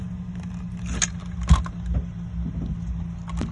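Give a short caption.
A few clicks and knocks.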